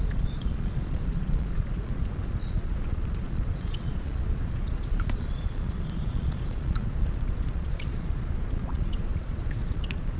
Picos de Urbion, Soria, Spain - Picos de Urbion - paisagem sonora
Uma paisagem sonora de Picos de Urbion, junto ao nascimento do rio Douro. Mapa Sonoro do rio Douro. A soundscape from Picos de Urbion, next to the source of the Douro river. Douro river Sound Map.
May 2013